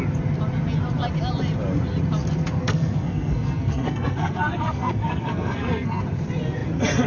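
Steady low hum of an airliner cabin with passengers' voices murmuring over it; a sharp click about two and a half seconds in.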